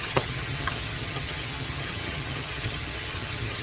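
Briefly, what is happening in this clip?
Thinly sliced beef simmering and sizzling in a soy, sake and mirin sauce in a Lodge cast-iron skillet.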